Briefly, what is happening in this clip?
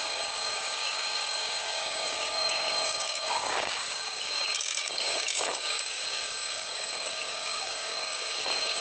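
Stick-welding arc crackling and sizzling steadily as an electrode lays a bead around the base of a steel pipe on a steel plate, with a steady high whine and scattered sharp crackles.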